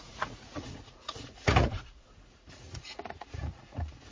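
Plastic dash trim clicking and knocking as the loosened centre bezel with the climate control unit is lifted out of the dash and handled, with the loudest knock just under two seconds in and a few lighter taps later.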